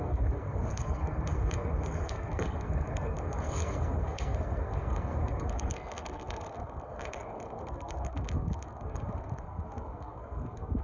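Wood campfire crackling with scattered sharp pops. A low rumble under the first half stops suddenly about five and a half seconds in, and the fire carries on crackling more quietly.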